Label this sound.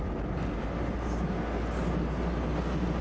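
car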